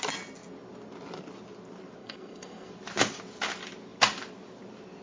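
A few light clicks and knocks on a stainless steel bowl of dry macaroni as it is handled and set aside, the clearest three between about three and four and a half seconds in.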